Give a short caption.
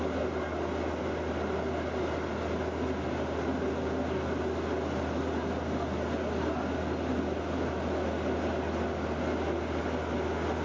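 A river ferry's engine running steadily during the crossing: a constant low drone with a steady hum above it, heard on board.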